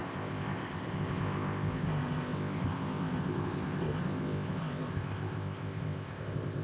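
Steady low rumbling background noise with a faint hum, swelling slightly in the middle; no voice is reciting.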